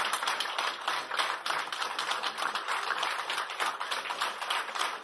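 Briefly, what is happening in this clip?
Audience applauding.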